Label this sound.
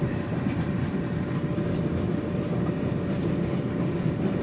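laundry machine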